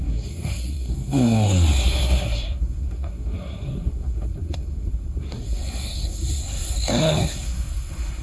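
A person snoring in sleep over a steady low rumble, with one long sound falling in pitch about one and a half seconds in and a short pitched snore near the end.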